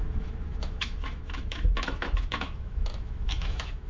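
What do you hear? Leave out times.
A small brush scrubbing and flicking over the metal parts underneath an industrial sewing machine, clearing lint.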